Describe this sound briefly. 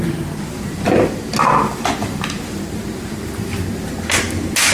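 Washing up a small metal sieve in a stainless-steel kitchen sink: scattered knocks and clanks of metal against the sink, with short bursts of rinsing and scrubbing with a sponge.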